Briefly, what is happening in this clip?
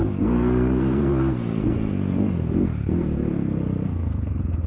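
Dirt bike engine revving up and down over and over as the throttle is worked, the pitch climbing and dropping several times.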